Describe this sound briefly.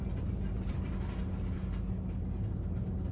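Inside the cab of a moving van: steady engine drone with a constant low hum and road and tyre noise.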